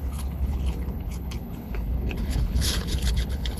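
Soft chewing of a mouthful of french fries, with faint scattered clicks and a brief rustle near three seconds in, over a low steady rumble.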